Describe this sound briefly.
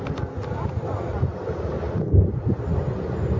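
Outdoor seaside ambience.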